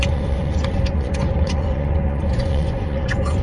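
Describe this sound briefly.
Person biting and chewing a fried chicken wing, with scattered short clicks from the mouth. The eater says the wing has little crunch because it is not fried hard enough.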